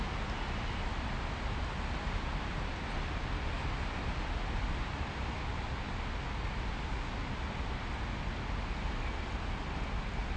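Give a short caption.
Steady city road traffic noise: an even rush of passing vehicles with no single distinct event.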